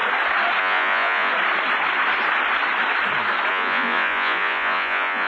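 Studio audience applauding steadily, heard through the narrow, dull sound of an old radio transcription, easing off near the end.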